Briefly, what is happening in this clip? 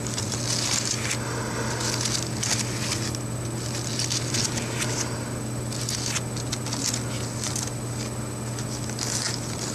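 Fingers faintly rustling and crinkling the petals and leaves of a fresh flower bouquet, in short, irregular crackles and soft clicks.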